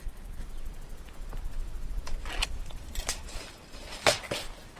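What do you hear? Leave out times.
Long-handled metal digging tool jabbed and scraped into dry, stony soil while a post hole is dug by hand.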